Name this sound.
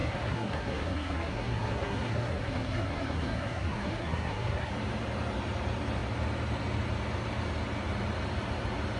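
machine hum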